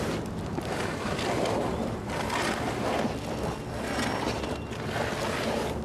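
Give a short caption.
A plastic trash bag dragged across asphalt in repeated pulls.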